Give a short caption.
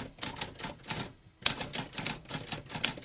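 Typewriter keys clacking in quick, irregular strokes.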